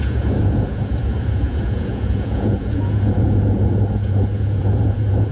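Cabin noise of a De Havilland Canada Dash 8 Q400 turboprop in cruise, heard from inside near the propeller: a steady, loud low drone from the spinning propeller and engine, with a constant hum over rushing air noise.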